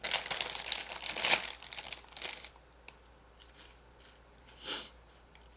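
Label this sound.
snack bag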